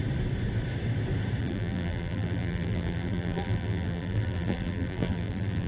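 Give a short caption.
Passenger train coaches rolling slowly into the terminus over station yard tracks: a steady low rumble with irregular clicks of the wheels over rail joints and switches.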